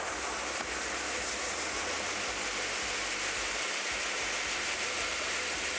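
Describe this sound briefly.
GEPETTO seed treater running steadily, its motor-driven spinning disc rattling treated soybean seed as it discharges from the bottom outlet into a plastic sack. A constant low hum sits under the dense rattle.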